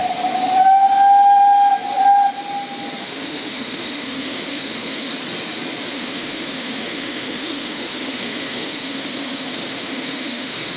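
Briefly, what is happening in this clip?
GWR 'Hall' class steam locomotive 6960 Raveningham Hall with a steady steam hiss.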